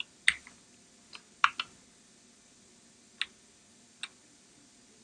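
About half a dozen faint, scattered computer keyboard key clicks, with near silence between them.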